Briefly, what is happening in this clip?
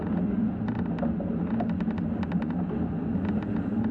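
Electric commuter train running along the track, heard from inside the front cab: a steady running hum and rumble with frequent light clicks and rattles.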